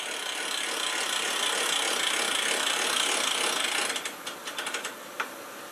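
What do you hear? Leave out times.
Boat trailer hand winch ratcheting.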